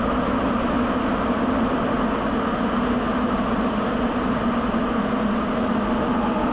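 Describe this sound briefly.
Rubber-tyred Sapporo subway train running through the tunnel, heard from inside the car.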